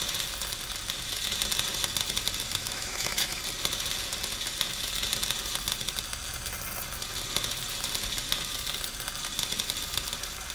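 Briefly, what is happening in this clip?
Simulated stick (MMA) welding arc sound from a Soldamatic augmented-reality welding trainer.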